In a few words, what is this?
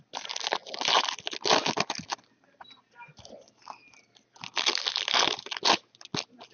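foil wrapper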